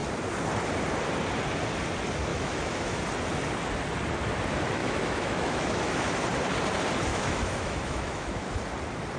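Ocean surf breaking on rocks and washing over a wet sand shore: a steady rushing wash that swells a little as a wave crashes against the rocks a little past halfway.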